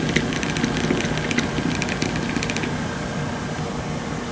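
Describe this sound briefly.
Small 12 V stepper motor running under an Adafruit Motor Shield, turning a disc.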